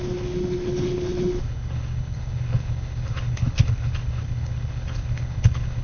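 Scattered light computer mouse and keyboard clicks over a steady hum; the hum's pitch drops abruptly about one and a half seconds in.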